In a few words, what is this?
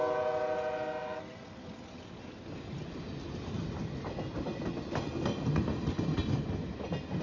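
train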